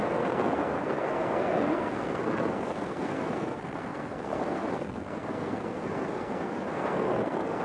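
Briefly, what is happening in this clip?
Loud, steady rush of wind over the microphone from the airflow of a wingsuit in flight, swelling and easing a little in strength.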